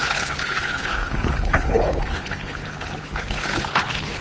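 Water pouring and splashing as a cast net full of live shad is shaken out into a plastic bucket held over the water, with a steady low hum underneath.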